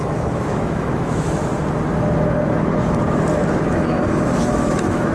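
A steady low engine drone from a distant motor, a little louder from about one and a half seconds in.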